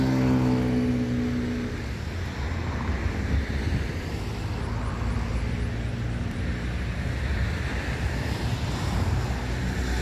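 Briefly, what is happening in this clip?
Road traffic.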